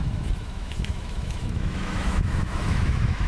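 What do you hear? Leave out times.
Motor vehicle driving: a steady low rumble of engine and road noise.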